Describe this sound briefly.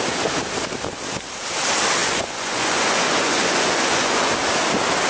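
Rough sea waves surging up and crashing against a stepped concrete sea wall: a continuous rush of surf and spray that swells and eases with each wave.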